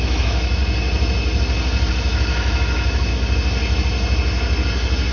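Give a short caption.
Small wood lathe running steadily with a low motor hum while a turning tool takes light cuts on a spinning mother-of-pearl pen blank.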